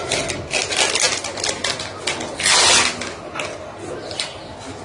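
Hands mixing and rubbing flour into a sticky almond dough in a glazed clay bowl: a run of soft scratching and rubbing sounds, with one louder rustling scrape about three seconds in.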